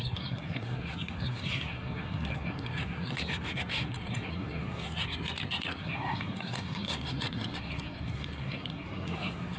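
A cleaver slicing along a fish's belly on a plastic cutting board, with two sharp taps of the blade on the board: one about five and a half seconds in, one near the end. Under it runs a steady low hum, with short faint bird calls scattered through.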